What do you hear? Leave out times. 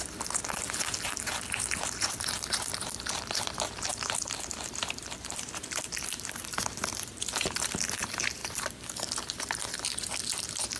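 Holland Lop rabbit chewing a cabbage leaf.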